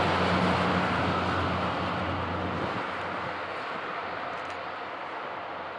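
Freight train of loaded car-carrier wagons rolling along the track, a steady wheel-on-rail rumble that fades as the train moves away. A low hum under it dies out about halfway through.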